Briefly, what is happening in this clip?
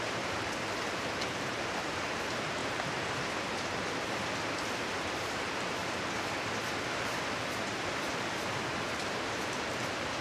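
Steady rain, an even hiss with faint drop ticks.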